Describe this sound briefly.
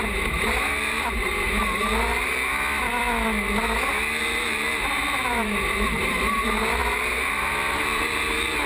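Small open-wheel single-seat race car's engine heard from on board, its pitch rising and falling over and over as it accelerates and lifts off between the cones.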